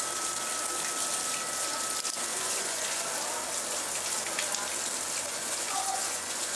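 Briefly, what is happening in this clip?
Steady rush of water pouring and splashing into a shallow pond.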